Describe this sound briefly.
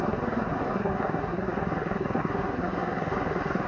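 Small 9 hp engine of a Kellfri towable backhoe running steadily.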